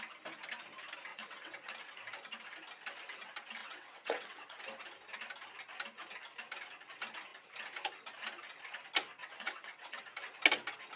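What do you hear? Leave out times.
Several pendulum wall clocks ticking together, a dense, uneven run of overlapping ticks.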